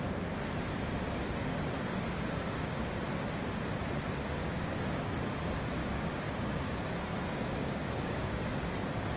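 Fast stream rushing over boulders in whitewater, a steady, unbroken rush of water.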